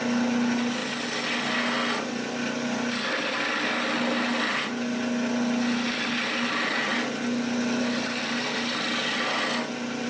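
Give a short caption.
Wood lathe spinning a wooden spindle with a steady hum, while a skew chisel cuts it: a hiss of shaving that swells and drops with each pass of the tool.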